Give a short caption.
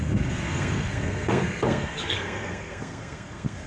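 Long fish knife cutting a skinned parrotfish fillet into strips on a wooden log chopping block.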